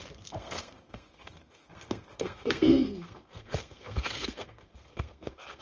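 A cardboard product box and its packaging being handled and opened: scattered knocks, scrapes and short rustling or tearing sounds.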